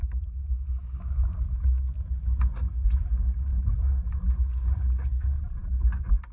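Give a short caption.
Wind buffeting a boat-mounted action camera's microphone and water rushing and splashing past a foiling Moth Mach 2 dinghy's hull and foil strut.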